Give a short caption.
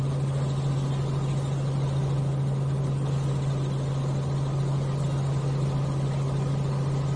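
Helicopter in steady forward flight heard from inside the cabin: a constant engine-and-rotor drone with a strong, unchanging deep hum under it.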